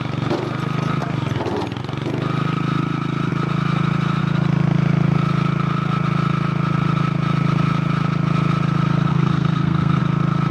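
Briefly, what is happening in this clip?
Compact mini loader's small engine running, dipping in speed several times as it lugs under the load of the lift arms.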